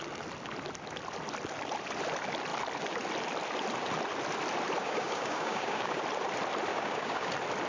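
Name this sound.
flowing water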